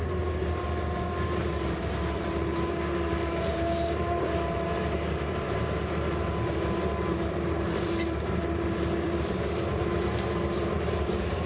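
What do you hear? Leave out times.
Case CX160 excavator's diesel engine running steadily under working load, heard from inside the cab, with a whine that shifts as the hydraulics are worked. Occasional knocks and scrapes come from the bucket digging into the soil.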